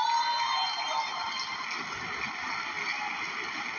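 A crowd applauding steadily, with voices cheering over the clapping in the first second or so.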